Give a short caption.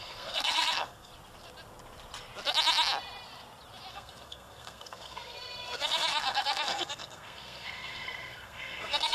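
Goats bleating.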